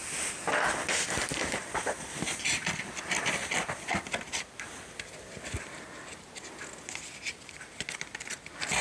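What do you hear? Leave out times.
Cardboard CD sleeves and a hardcover book being handled in a box set: irregular rustling, sliding and light tapping of card and paper.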